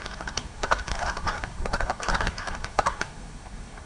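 Typing on a computer keyboard: a quick run of keystrokes that stops about three seconds in.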